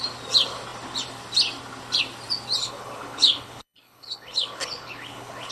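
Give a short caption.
Small birds chirping: a quick, irregular series of short, high, downward-sweeping chirps over a faint steady hum.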